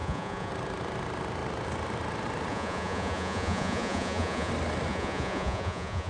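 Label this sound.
truck engine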